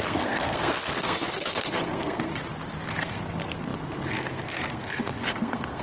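Footsteps crunching through dry grass, pine needles and twigs, with crackling and rustling of brush as someone picks her way down a brushy bank. The crunching is thickest in the first two seconds, with a few more steps later on, over a faint low hum in the second half.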